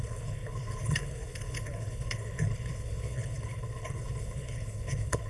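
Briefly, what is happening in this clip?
Low steady rumble aboard a party fishing boat at sea, with scattered faint clicks and knocks.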